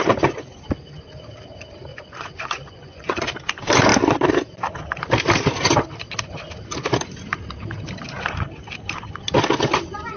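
Thin steel transformer core laminations clinking and scraping against each other as they are slid one at a time into a wound coil bobbin, in irregular clusters of clicks, loudest about four seconds in and near the end.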